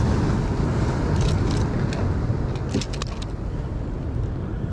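Wind rumbling on the microphone with sea surf behind it, easing off after about three seconds, and a few light clicks and rattles about a second and a half and three seconds in.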